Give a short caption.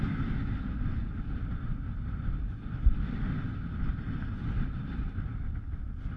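Strong wind buffeting the microphone, a continuous gusty rumble with small peaks, over a steady mid-pitched whine.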